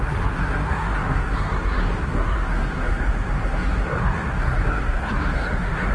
Brückenstraße, Wrist, Deutschland - Sunday morning in the countryside
December Sunday morning on a street in a small rural town. Mostly traffic from the near main road, some chirping birds, and very quiet a few pedestrians talking and coughing in a distance.
Binaural recording, Soundman OKM II Klassik microphone with A3-XLR adapter and windshield, Zoom H6 recorder.
Wrist, Germany, 17 December 2017, 10:42